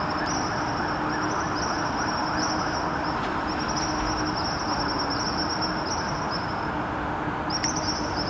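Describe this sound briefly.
Night city ambience: a steady hum of distant traffic.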